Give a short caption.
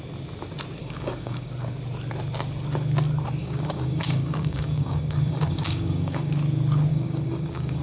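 Close-miked chewing and biting of a crispy KFC burger, with irregular crunches and sharp wet mouth clicks running throughout.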